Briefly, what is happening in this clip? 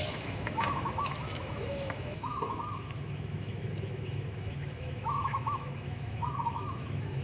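Birds calling.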